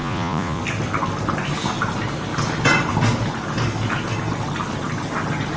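Chicken curry simmering in an aluminium kadhai over a lit gas burner: a steady hiss with scattered bubbling pops, one louder pop about halfway through.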